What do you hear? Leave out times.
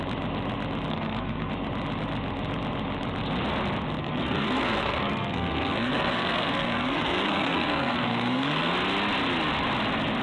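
A 1992 Jeep Cherokee's 4.0-litre straight-six.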